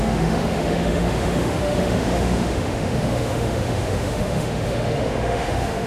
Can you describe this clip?
Medellin Metro Outside Walla FormatA
Walla from outside of a Medellin's metro station Ambisonics Format A. Recorded with Zoom H3-VR.